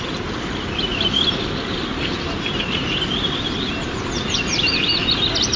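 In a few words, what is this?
songbird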